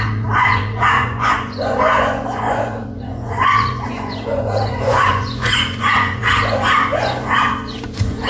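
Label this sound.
dog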